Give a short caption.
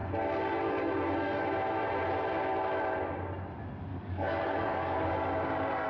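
Ferromex SD70ACe locomotive's raised-letter Nathan K5LLA five-chime air horn sounding four blasts.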